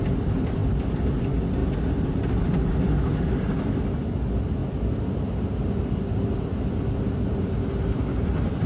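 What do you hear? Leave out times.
Automatic gantry car-wash machine running its wash-and-dry cycle, heard from inside the car's cabin: a steady mechanical drone with a faint steady hum.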